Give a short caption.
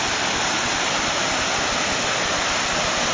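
Waterfall running high after heavy rain, its water pouring into a plunge pool in a steady rushing hiss that grows gradually louder.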